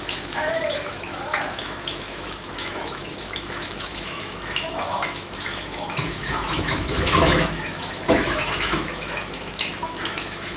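Fish frying in hot oil in a pan, a steady crackling sizzle, with a louder bump about seven seconds in.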